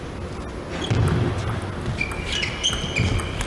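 Table tennis ball being struck and bouncing on the table during a doubles rally: a sharp click about a second in, lighter taps after it, and another crisp hit near the end.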